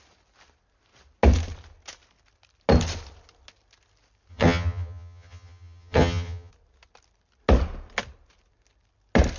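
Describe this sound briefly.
Chopping strokes into a hollow tree trunk.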